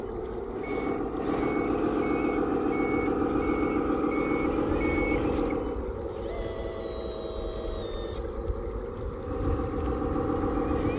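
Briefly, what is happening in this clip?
Engine sound of a 1/14-scale RC Volvo A40G articulated dump truck, a steady drone that swells and drops back in several long stretches as it is driven.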